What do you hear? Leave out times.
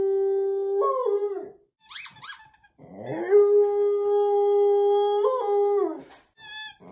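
A young dog howling.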